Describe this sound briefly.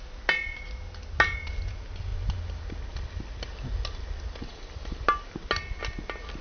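Spatula and ladle knocking and scraping in a brass uruli, each strike ringing the pan briefly, while pieces of asafoetida fry in hot oil.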